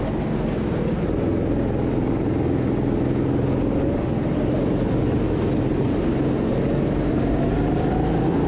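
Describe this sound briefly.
Go-kart engine running hard, heard from the driver's seat. Its pitch rises and falls again and again as the kart accelerates and slows.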